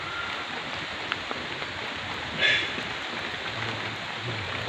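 Steady patter of light drizzle on a small river, with a short splash about two and a half seconds in as a cast net moves through the water at the bank.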